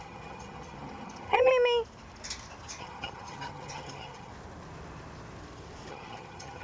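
A small dog's collar tags jingling, with light clicks against a chain-link fence, as a schipperke moves about and stands up against the fence. One short high-pitched call comes about one and a half seconds in, just before the jingling.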